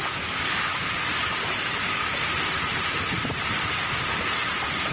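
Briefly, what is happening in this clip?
A long rake of cement-loaded BOXN open box wagons rolling past at speed: a steady, loud rumble and clatter of wheels on rails.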